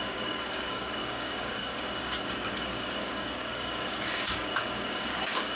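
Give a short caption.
Scattered small clicks and taps of oscilloscope probe tips and hook clips being handled and fastened onto an 8mm VCR's test points.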